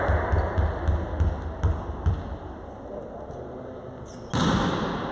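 A volleyball bounced several times on a wooden sports-hall floor, then, after a short pause, one sharp smack of the ball being struck for a serve, ringing in the hall.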